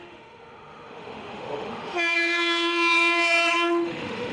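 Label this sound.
train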